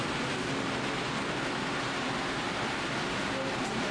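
A steady, even rushing noise that spreads from low to very high pitch, with no words and no distinct strokes.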